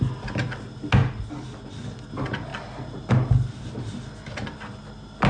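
Wooden rolling pin rolling out chapati dough on a board, knocking sharply three times about two seconds apart, with lighter taps and a low rolling rumble between; the last knock near the end is the loudest.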